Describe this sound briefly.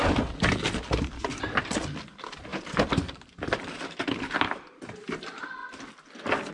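Irregular knocks and scuffs of footsteps and scrambling over rock in a mine tunnel.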